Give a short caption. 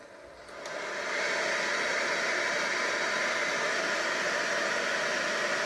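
Electric hand mixer running with its beaters in a stainless steel bowl.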